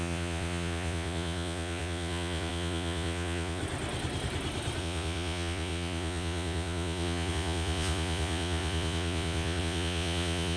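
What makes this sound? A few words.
motorcycle engine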